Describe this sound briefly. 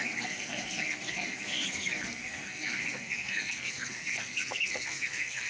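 A large flock of broiler chickens in a poultry shed: a dense, continuous chatter of many overlapping chirps and clucks.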